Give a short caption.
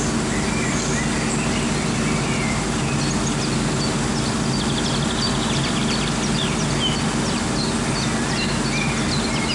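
Wild birds chirping and calling over a lake.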